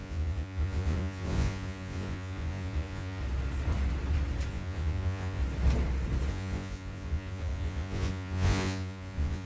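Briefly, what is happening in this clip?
Inside the cabin of a Nova Bus LFS city bus on the move: a steady low engine and road rumble.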